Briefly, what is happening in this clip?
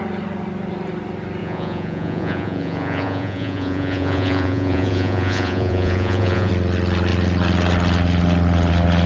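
A Cessna 152's four-cylinder engine and propeller droning as the plane flies overhead.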